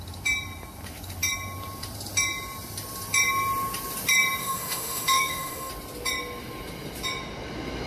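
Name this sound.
train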